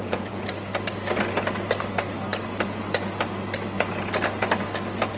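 Rotary suppository machine running: a steady low hum with sharp mechanical clicks, about three or four a second at a slightly uneven pace.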